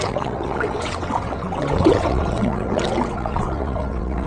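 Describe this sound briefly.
Kayak paddling on calm water: a double-bladed paddle dipping in stroke after stroke, with splashes and water trickling off the blades.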